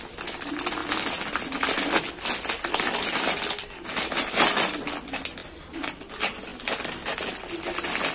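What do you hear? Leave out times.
Plastic courier mailer bag crinkling and rustling, with many small sharp crackles, as it is handled and pulled open at its sealed edge.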